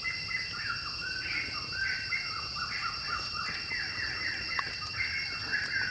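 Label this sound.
bird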